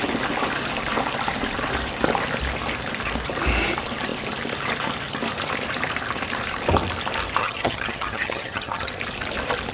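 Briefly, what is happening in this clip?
Chicken wings deep-frying in hot oil in cast iron Dutch ovens: a steady crackling sizzle that slowly eases off.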